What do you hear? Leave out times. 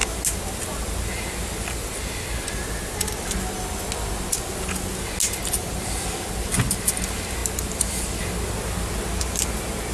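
LEGO Technic plastic pins and connectors being handled and pressed together by hand, giving sharp, separate plastic clicks at irregular intervals, about a dozen in all.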